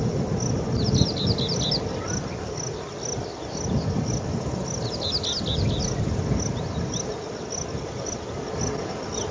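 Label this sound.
insect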